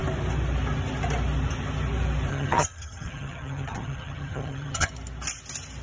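A few sharp metal clinks and knocks of hand tools against a truck's steel exhaust aftertreatment housing, over a low steady hum that drops away about halfway through.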